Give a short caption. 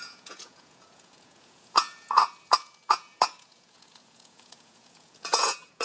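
Metal tongs clinking and scraping against a mess tin and its lid sitting on a bed of coals.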